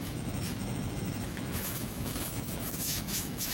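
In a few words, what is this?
cats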